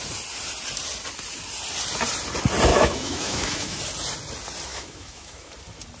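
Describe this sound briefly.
An African elephant toppling a small tree with its trunk: branches and dry brush rustle and scrape, with a few sharp cracks, coming in several louder surges.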